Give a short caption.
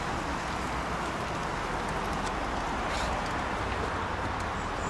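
Steady outdoor background noise, like distant road traffic.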